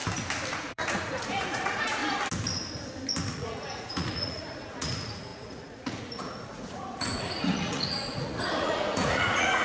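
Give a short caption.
Indoor youth basketball game: a ball bouncing on the hardwood court and players and spectators calling out.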